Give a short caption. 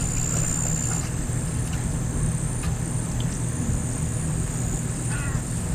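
Outdoor wetland ambience: a steady high-pitched insect-like drone over a constant low rumble.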